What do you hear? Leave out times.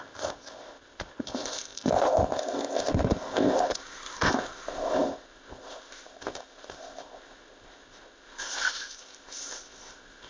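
Small objects being handled and rummaged through in a bin of fidget toys: irregular crinkling, scraping and rustling with a few sharp clicks and knocks.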